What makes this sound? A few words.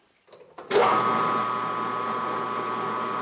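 machine tool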